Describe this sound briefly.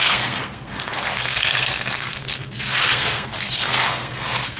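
Dry sand-and-cement chunks crumbled and crushed in the hands, giving gritty crunching in a run of separate squeezes.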